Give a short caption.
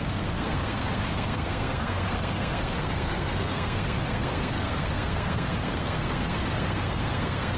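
Heavy rain falling steadily, an even, unbroken hiss of drops.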